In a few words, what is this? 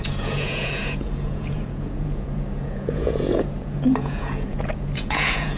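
slurping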